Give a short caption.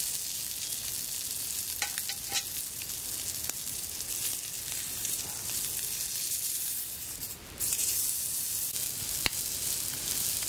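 Hamburg steak patty sizzling steadily on a thick 4.5 mm iron griddle over a wood fire, with a few light scrapes of the metal tongs and turner against the plate.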